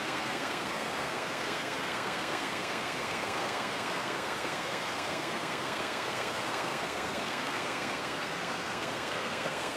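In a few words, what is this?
river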